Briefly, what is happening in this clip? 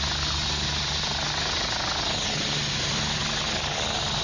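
UH-72 Lakota helicopter running: its twin turboshaft engines and rotor give a steady high turbine whine over the low rotor beat. The sound changes abruptly a few times.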